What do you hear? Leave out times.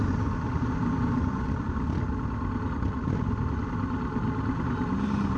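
Motorcycle engines in a slow-moving group ride: the camera bike's engine running steadily at low speed, with other motorcycles around it revving up and down a few times.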